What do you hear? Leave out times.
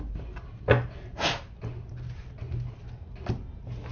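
A tarot deck being shuffled by hand: a run of light card clicks and rustles, with a few sharper taps as the cards are knocked together and a card is laid down on the cloth-covered table. A faint low hum runs underneath.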